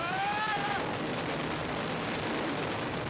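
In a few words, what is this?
fireworks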